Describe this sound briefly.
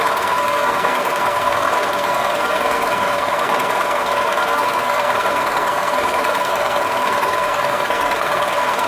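Milling machine running steadily with a constant high whine.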